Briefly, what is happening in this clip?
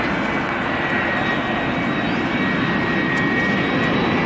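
Airbus A320-200 jet airliner flying past low on approach with its gear down.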